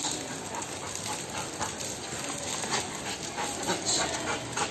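Rottweiler panting in short, irregular breaths.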